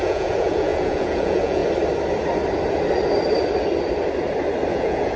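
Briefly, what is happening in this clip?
The Indian Pacific's stainless-steel passenger carriages running past close by without stopping, making a loud, steady rumble and rush of wheels on the rails.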